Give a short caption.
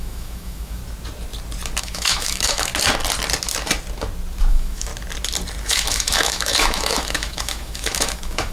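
Foil wrappers of 2018 Upper Deck Goodwin Champions trading-card packs crinkling and tearing as they are ripped open by hand, in repeated bursts with sharp clicks.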